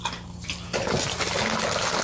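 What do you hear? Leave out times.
Close-up mouth sounds of eating.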